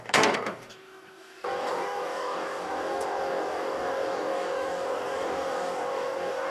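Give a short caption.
Arc welding thin sheet steel on a tractor body panel with a stick electrode.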